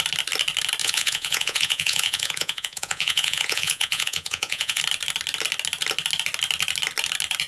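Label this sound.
mechanical keyboard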